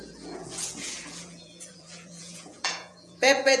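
Plates and a serving spoon clinking against a steel pot as food is dished out, with a sharp clink just before the last second. A person's voice comes in loudly near the end.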